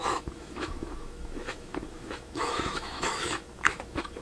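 A person eating: chewing a mouthful of rice and simmered mackerel and daikon, in short bursts, with a few light clicks from chopsticks and bowl.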